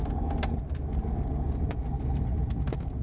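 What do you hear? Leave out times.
Schempp-Hirth Arcus E glider rolling out after landing, heard inside the cockpit: a loud, low rumble from the wheel on the ground.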